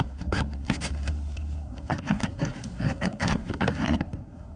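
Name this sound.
tapping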